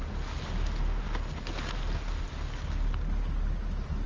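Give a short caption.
Wind buffeting the microphone and sea noise aboard a fishing boat at sea, over a steady low rumble.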